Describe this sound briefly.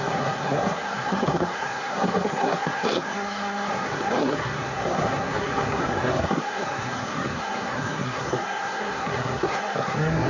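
Hand sanding of a knife handle: irregular rubbing and scraping of abrasive against the handle, with scattered light taps, over a steady hum.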